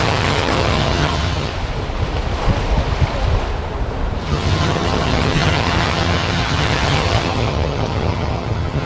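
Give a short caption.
Small sea waves washing onto a sandy beach, coming in about three surges that swell and fall back. Wind buffets the microphone with a constant low rumble.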